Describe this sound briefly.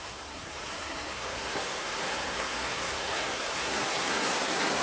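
Sea waves breaking and washing in over a rocky shore.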